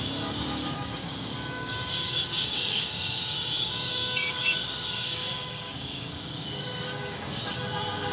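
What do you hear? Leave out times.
Many motorcycle and car horns honking over and over, overlapping one another, above the steady running of engines in slow, crowded traffic, with crowd voices mixed in.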